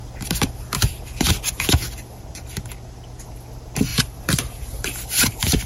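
Magic: The Gathering trading cards flipped through by hand, each card slid off the front of the stack and tucked behind: about eight short, sharp card clicks and slides in two groups, with a lull of about two seconds between them.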